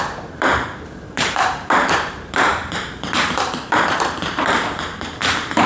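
Table tennis rally: a celluloid-type ping-pong ball clicking alternately off rubber-faced rackets and the table top, about three sharp clicks a second in a steady rhythm. It is topspin being returned with soft backhand blocks that add almost no force.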